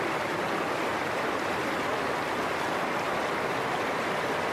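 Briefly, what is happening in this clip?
A small stream running over soil and stones, fed by a little cascade, making a steady rushing splash of water.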